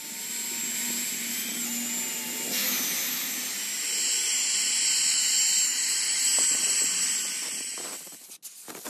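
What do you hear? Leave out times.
Electric hand drill spinning a wire cup brush against the rusty end cover of an old electric motor, scouring off rust and old paint.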